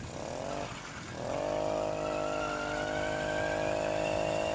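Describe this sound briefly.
A BT80 80cc two-stroke motorized-bicycle engine running under way, with rumbling wind and road noise.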